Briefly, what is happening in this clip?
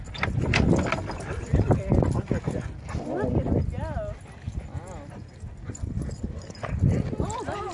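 Footfalls on packed dirt, from people walking and dogs running, with indistinct voices and short wavering vocal sounds at times.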